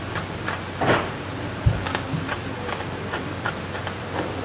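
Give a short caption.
Small scissors snipping yarn while trimming a wool pompom.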